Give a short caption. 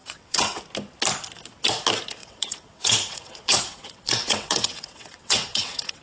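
Clear slime being squeezed, pressed and folded by hand, giving off sharp pops and crackles.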